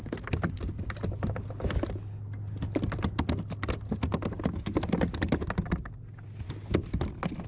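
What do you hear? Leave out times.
Spinning reel being cranked fast with a dense run of clicking and rattling over a steady low hum, as a hooked Spanish mackerel is brought in to the kayak.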